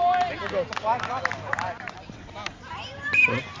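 Indistinct voices talking on a playing field, with the start of a call from a coach right at the end.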